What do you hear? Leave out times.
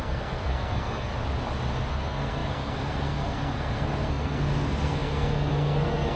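Freeway traffic going past steadily, with a heavy truck's engine running close by, its low hum rising and falling a little.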